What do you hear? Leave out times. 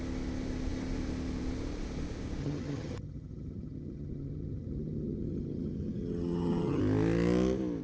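Motorcycle engine running under way with wind noise.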